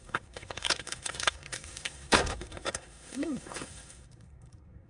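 Plastic snack bag of fried taro chips crinkling and crackling as it is handled and opened, with one louder crack about two seconds in, then quieter near the end.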